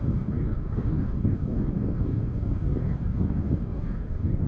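Wind buffeting the helmet camera's microphone while riding a motorcycle: a steady, loud low rumble of wind over the running engine.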